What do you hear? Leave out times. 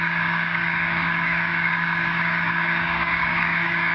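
Electric motor and propeller of a Skywalker 1680 foam wing, heard from on board, running at a steady cruising pitch.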